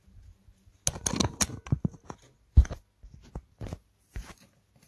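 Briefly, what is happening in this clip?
Small metal parts being handled.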